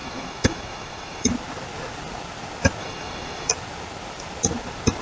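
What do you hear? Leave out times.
Computer mouse clicking: about seven separate, faint clicks at irregular intervals, with near silence between.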